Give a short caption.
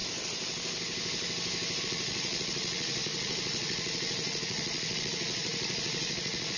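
Band sawmill running and its blade ripping lengthwise through a teak log: a steady mechanical drone over a high, hissing sawing noise.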